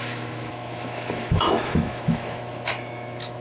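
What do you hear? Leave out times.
Small hacksaw cutting through the protruding end of a toilet's metal closet bolt at the base.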